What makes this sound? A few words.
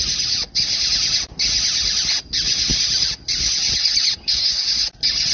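cicada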